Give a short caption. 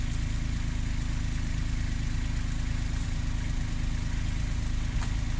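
Kubota LX2610 compact tractor's three-cylinder diesel engine running steadily.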